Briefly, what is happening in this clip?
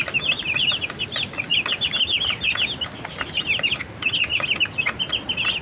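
A group of young chicks peeping continually in short, high chirps while they feed, with light clicks of beaks pecking at the grain and the plastic feeder tray.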